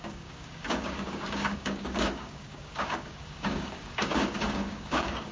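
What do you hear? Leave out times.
Heavy machine's diesel engine running under many loud, irregular knocks and clatters of rock and metal, the kind a bulldozer makes shoving and tipping big stones.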